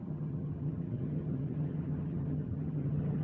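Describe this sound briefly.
City street traffic.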